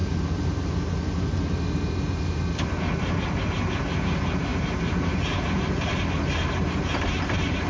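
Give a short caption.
Caterpillar 3176B inline-six diesel in a semi truck being cranked on a cold start at 18°F, after three weeks of sitting and on a jump.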